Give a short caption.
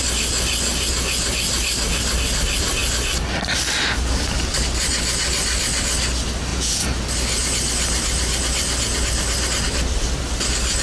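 Pencil sketching on paper.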